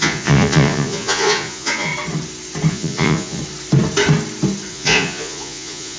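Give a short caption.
Stainless steel cooking pot being handled at the stove: irregular bursts of metal clattering, clinking and scraping, over a steady low hum.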